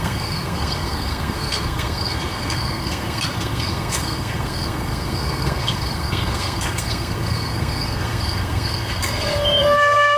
Maribor, Melje - flagpoles and wind
another one, more subtle variations of the rattling and squeeking flagpoles, some construction sound from far away, and more wind.
(tech: SD702, AT BP4025)